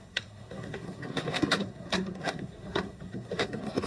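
Janome household sewing machine starting up about a second in and running, free-motion stitching through fabric: a steady motor hum with irregular needle clicks.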